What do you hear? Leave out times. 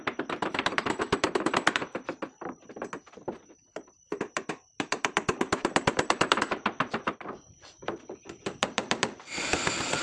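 Woodworking on a wooden boat hull.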